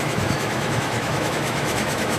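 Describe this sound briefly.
Fountain pen nib scratching across watercolour paper in quick, repeated hatching strokes.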